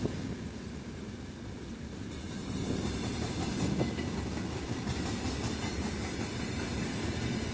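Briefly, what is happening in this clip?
Freight train of open-top gondola wagons rolling past at close range: a steady rumble of steel wheels on rail, with a running clatter of wheels over the track.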